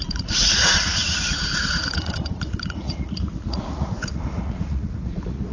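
Fishing boat's engine running steadily as a low rumble, with a short rushing hiss about half a second in.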